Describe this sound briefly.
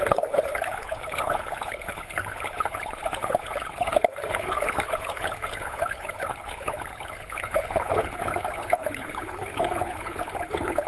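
Pool water churning and bubbling as a swimmer's front-crawl arm strokes and kicks stir it, heard from underwater as a steady rushing, with two momentary breaks.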